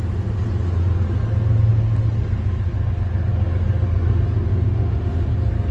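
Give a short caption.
A diesel-hauled freight train passing over a steel girder bridge: a steady, heavy low rumble of locomotives and rolling freight cars that carries on without a break.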